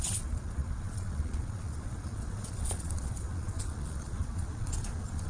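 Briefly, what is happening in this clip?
Small metal jewelry, earrings and chain, clinking and jingling lightly and sparsely as fingers untangle and handle it, over a faint steady low hum.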